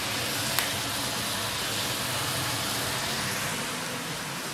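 Diced chicken and vegetables sizzling in a frying pan: a steady hiss with a low hum under it, and a single sharp click about a second in.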